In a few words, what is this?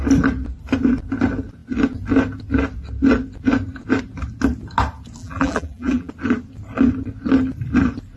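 chalk chewing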